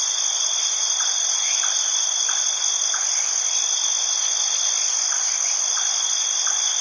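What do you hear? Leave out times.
Crickets and other insects trilling in a dense, unbroken high-pitched chorus.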